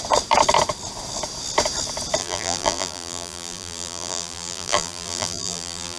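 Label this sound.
clicks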